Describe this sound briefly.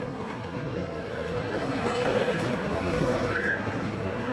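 High-reach demolition excavators working: heavy diesel engines and hydraulics running under load while the demolition attachment breaks up a concrete building and chunks of concrete crunch and tumble onto the rubble. A steady high whine runs through most of it.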